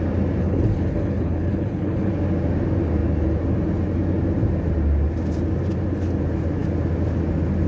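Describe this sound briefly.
Steady low rumble of road and engine noise inside a car cabin cruising at highway speed, with a few brief low swells.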